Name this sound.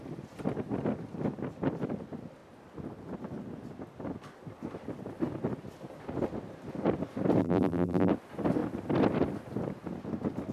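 wind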